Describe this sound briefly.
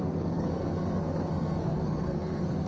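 DJI Phantom quadcopter's motors and propellers whining, heard close up from the camera carried on the drone.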